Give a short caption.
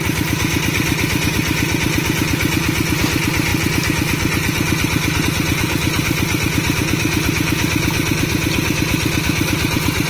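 A small engine running steadily at idle, with a rapid, even beat.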